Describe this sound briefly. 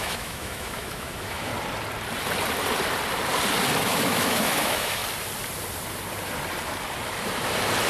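Ocean surf.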